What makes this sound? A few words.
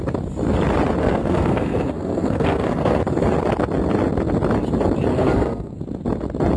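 wind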